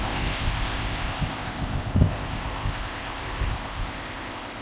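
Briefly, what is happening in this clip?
Sea surf washing and breaking over shoreline rocks, a steady rushing wash.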